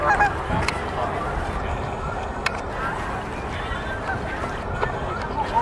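A flock of geese honking, many short calls overlapping, with a louder cluster of honks just after the start.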